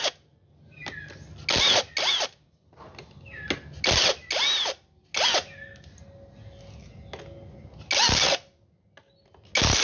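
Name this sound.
ratchet wrench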